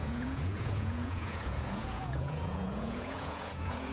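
A BMW E30 being drifted in circles: its engine revs up in short rising surges, several times over, while the rear tyres spin and skid with a steady hiss.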